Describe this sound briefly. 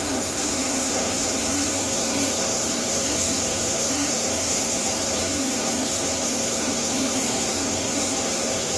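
Pneumatic spray gun hissing steadily as it lays clear coat onto a car body panel.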